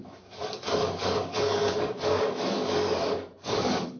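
Power drill driving a screw to fix a bracket into a timber wall plate, its motor whining steadily for about three seconds, stopping, then running again briefly near the end.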